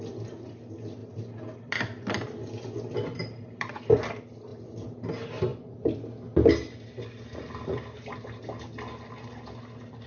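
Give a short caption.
Kitchen tap running into a sink during hand dishwashing. Several sharp clinks and knocks come from glasses, cups and bowls being handled and set down.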